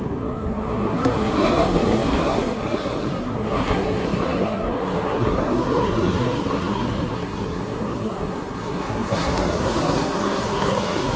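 Gentle ocean waves breaking and washing up on a sandy shore, with wind buffeting the microphone. The surf swells louder about one and a half seconds in and again near the end.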